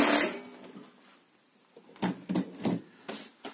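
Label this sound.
jigsaw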